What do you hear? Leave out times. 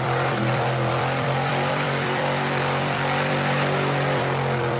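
Lifted pickup truck's engine running at high, held revs as it churns through a deep mud bog, tires spinning and throwing mud.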